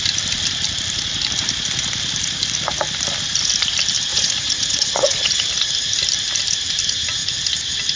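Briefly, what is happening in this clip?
Bread slices frying in hot oil in a steel wok: a steady sizzle full of fine crackles, with a few brief clinks.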